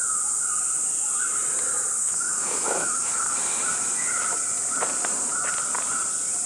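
Steady high-pitched insect chirring, with a chirp that pulses on and off about twice a second. A couple of faint soft knocks come in the middle.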